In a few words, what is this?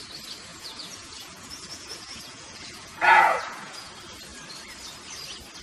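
roe deer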